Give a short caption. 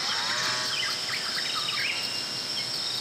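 Tropical rainforest ambience.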